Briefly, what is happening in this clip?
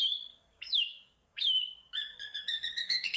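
Male white-rumped shama singing loudly.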